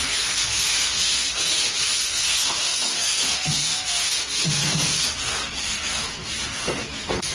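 Hand sanding with sandpaper on a putty-skimmed plaster wall, two people scrubbing at once: a continuous scratchy rasp that swells and eases with each back-and-forth stroke and dies away just before the end. This is the wall's dried putty coat being smoothed before painting.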